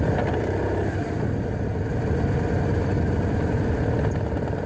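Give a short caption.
BMW R1100RT's boxer-twin engine running steadily as the motorcycle rides along at low speed.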